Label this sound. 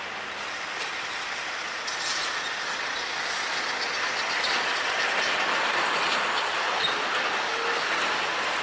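vehicle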